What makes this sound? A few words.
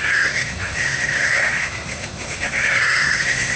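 pen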